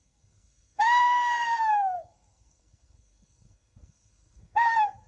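A man imitating the hoot of a male tawny owl: a long hoot that falls away at its end, a short note about four and a half seconds in, then a second long note that begins to waver.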